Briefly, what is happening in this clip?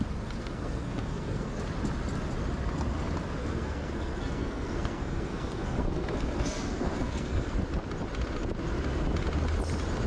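Steady road and traffic noise from a car driving on city streets, with wind noise on the microphone.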